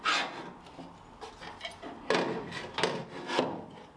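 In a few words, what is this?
axe handle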